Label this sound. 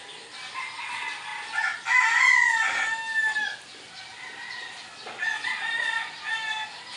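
rooster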